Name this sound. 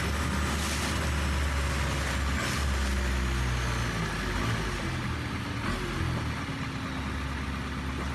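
boat engine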